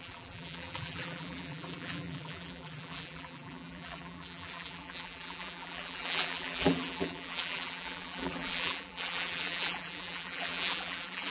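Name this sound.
plastic bag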